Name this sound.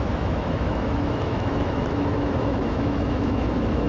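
light rail train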